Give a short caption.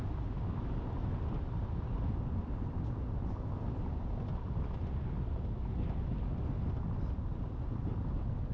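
Car driving along a brick-paved street.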